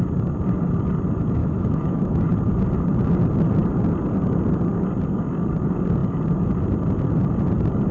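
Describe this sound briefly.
Steady low rumble of wind and road noise on the microphone of an action camera riding on a moving bicycle.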